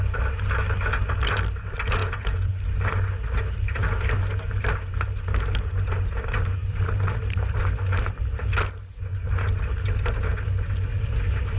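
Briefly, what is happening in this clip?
Ford 7000 tractor's four-cylinder turbo diesel engine running steadily on the road, with a heavy low rumble, frequent sharp clicks and knocks, and a brief dip in level late on.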